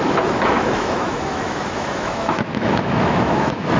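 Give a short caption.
Display fireworks bursting overhead.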